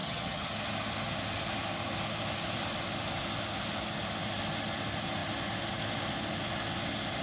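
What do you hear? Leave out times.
Claas Lexion combine harvester running steadily under load while harvesting rapeseed: a constant, loud machine drone.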